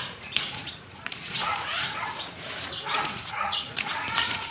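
Hands tossing a salad in a plastic bowl, with rustling and handling noise, while farmyard animals call in the background.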